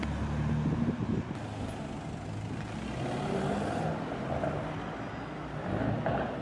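Jaguar E-Type's straight-six engine pulling away with a steady low note, then, after a cut, a Mercedes-AMG E-Class saloon accelerating away, its engine note rising.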